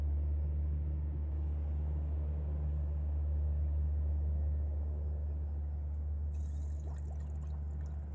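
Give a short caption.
Air and 5606 hydraulic fluid gurgling through a clear hose between a Cessna 150's nose gear oleo strut and a jar of fluid as the strut is worked by hand, filling the strut by letting it draw in fluid.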